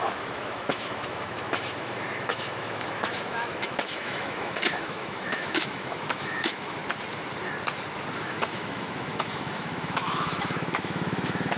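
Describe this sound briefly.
Kitchen knife cutting raw chicken on a plastic cutting board.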